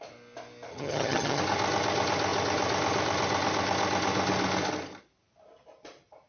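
Electric household sewing machine stitching a seam through patchwork fabric strips. It starts with a few slow stitches, runs at a steady speed for about four seconds, then stops, followed by a little light fabric handling near the end.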